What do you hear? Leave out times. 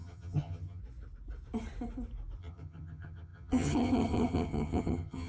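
Golden retriever panting quietly and rapidly.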